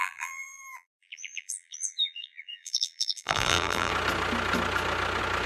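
A rooster crowing once, followed by small birds chirping. About two-thirds of the way in, a steady loud noise with a low hum starts and holds.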